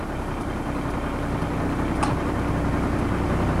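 Tandem-axle dump truck engine idling steadily, with a short sharp click about two seconds in.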